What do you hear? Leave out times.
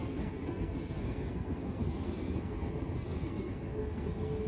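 Freight train rolling past.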